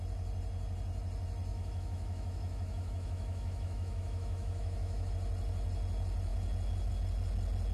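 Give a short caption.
Indian Railways diesel locomotive engine running with a loud, deep, pulsing throb.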